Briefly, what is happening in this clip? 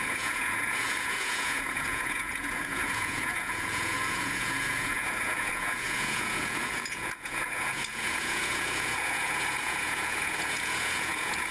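Pro Stock dirt-track stock car's engine running on track, loud and steady, recorded by a camera mounted on the car.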